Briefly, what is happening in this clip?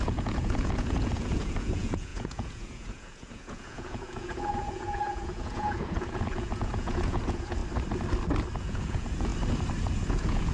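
Mountain bike descending a dirt trail: steady tyre rumble with constant rattling and clattering of the bike over roots and bumps.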